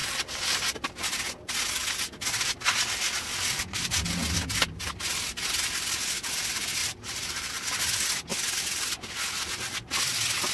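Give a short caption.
Sandpaper rubbed by hand over painted wooden boards in quick back-and-forth strokes with brief stops, wearing the paint down to give the sign a weathered look.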